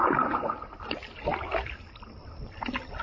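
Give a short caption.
Kayak paddle strokes.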